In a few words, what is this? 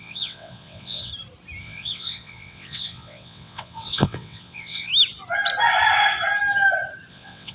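rooster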